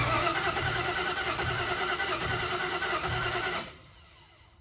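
V8 engine cranked over on its starter for a compression test on one cylinder, without firing. The starter runs for almost four seconds with a regular heavier beat a little less than once a second as the tested cylinder comes up on compression, then cuts off. That cylinder then reads a healthy 160 psi.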